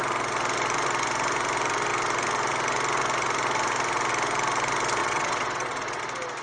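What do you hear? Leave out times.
Steady mechanical running noise with a rattle, the sound of a film projector running.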